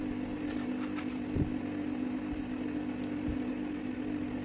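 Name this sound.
machine hum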